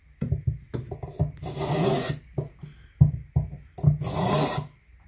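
A cleaver blade drawn through the slot of an AccuSharp SharpNEasy two-step pull-through sharpener, rasping. There are three longer rasping strokes about two seconds apart, with short knocks and scrapes between them as blade and sharpener shift on the wooden tabletop.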